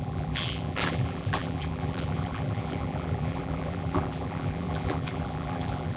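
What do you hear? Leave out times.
A steady low electrical hum fills the room, with a few light clicks and knocks.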